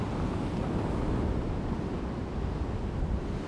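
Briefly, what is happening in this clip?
Ocean surf washing steadily against a coastal rock ledge, with wind rumbling on the microphone.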